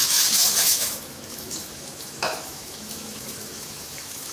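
Urad dal poured into hot sesame oil in a steel kadai sets off a loud sizzle for about a second, which dies down to a faint, steady frying hiss. A single sharp click comes about halfway through.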